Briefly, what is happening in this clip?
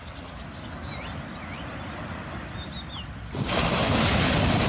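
Small surf breaking and washing up a sandy beach.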